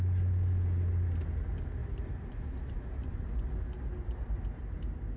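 Car cabin noise with a rear window open while driving: engine and road noise under the rush of wind at the window. A steady low drone gives way to a rougher, fluttering rumble about a second in.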